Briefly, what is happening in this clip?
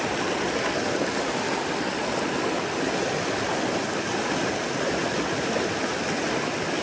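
Rushing whitewater of a small mountain stream pouring over rocks into a plunge pool.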